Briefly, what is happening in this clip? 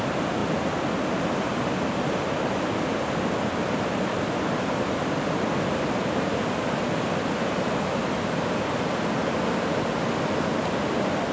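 Whitewater rapids: river water pouring over ledges and boulders in a loud, steady rush.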